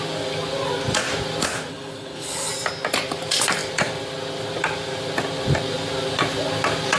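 Hammer blows on a wooden door frame, driving a stile down onto the rails' tenons to seat the joints: a string of sharp knocks at uneven spacing, several in quick succession at times. A steady hum runs underneath.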